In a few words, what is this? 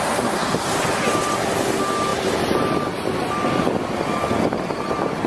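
truck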